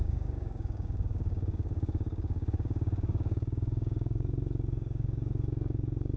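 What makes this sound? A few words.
ATV engine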